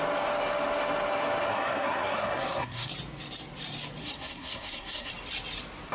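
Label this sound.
metal lathe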